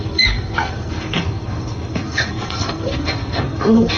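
A corgi puppy pawing and climbing at the bars of a wire playpen: faint clicks and knocks of paws on the metal, the sharpest about half a second in. Near the end comes a brief low whimper.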